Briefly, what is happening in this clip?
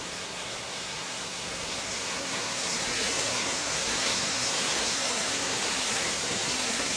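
Ocean surf washing and breaking over shoreline rocks.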